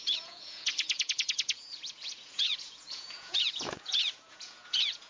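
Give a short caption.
Ciblek (bar-winged prinia) calling excitedly.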